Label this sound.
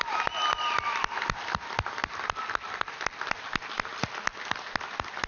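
applause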